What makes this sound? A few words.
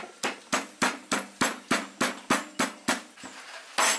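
cleaver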